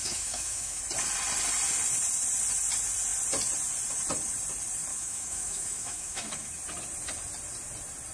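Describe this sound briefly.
1917 Kerr Stuart narrow-gauge steam locomotive hissing steam while it runs slowly over pointwork, with clicks from the wheels and track.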